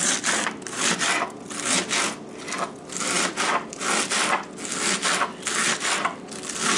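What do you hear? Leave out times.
Kitchen knife chopping scallions on a wooden cutting board: a steady run of quick knife strikes on the board.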